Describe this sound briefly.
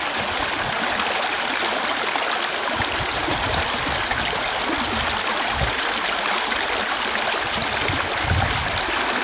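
Shallow moorland stream running steadily over stones, with gusts of wind buffeting the microphone.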